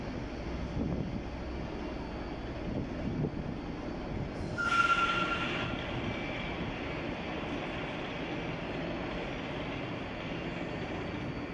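Alstom LINT 41 diesel railcar pulling out of the station and running away into the distance, a steady low rumble. About four and a half seconds in comes a brief, high squeal lasting about a second, the loudest sound here.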